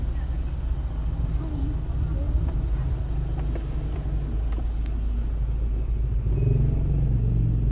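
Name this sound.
car interior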